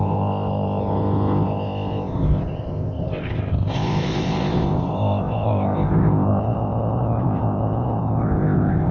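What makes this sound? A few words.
hedge trimmer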